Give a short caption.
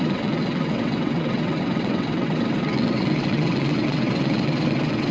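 Scania N230UB bus's five-cylinder diesel engine, heard from inside the saloon: it idles steadily while standing at a stop.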